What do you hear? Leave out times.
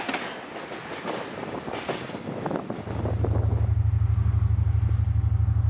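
Loaded container wagons rolling past with a rapid clickety-clack of wheels over rail joints.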